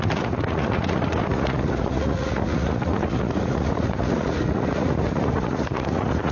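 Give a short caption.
Steady wind noise buffeting the microphone over the running noise of a moving vehicle.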